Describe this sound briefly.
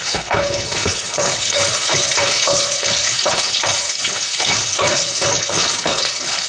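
Food sizzling in oil in a frying pan, stirred with a spatula that scrapes and clicks against the pan.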